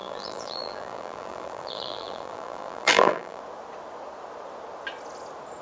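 A shot from an 80lb pistol crossbow: one sharp, loud crack as the bodkin-tipped bolt is loosed and strikes six layers of denim over a soft foam backstop, just penetrating. Birds chirp faintly over a steady outdoor hiss, and there is a small click near the end.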